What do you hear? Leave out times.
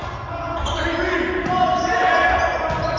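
Players and spectators calling and shouting in a large gymnasium during a volleyball rally, with the sharp knocks of the ball being hit scattered through.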